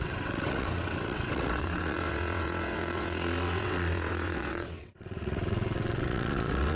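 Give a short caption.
Single-cylinder Honda GX200 engine, a modified Mud Skipper stage 2 with a Tillotson TCT mechanical fuel injection carburetor, running steadily on a longtail mud motor.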